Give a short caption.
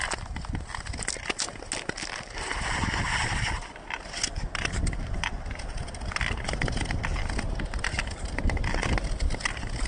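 Ice skates gliding over thin, clear black ice on a frozen river: a steady scraping of the blades, dense with sharp clicks and cracks from the ice.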